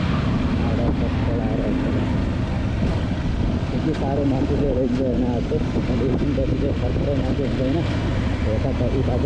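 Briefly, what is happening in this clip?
Yamaha motorcycle running on the move, heard from the rider's camera as engine hum mixed with road and wind noise.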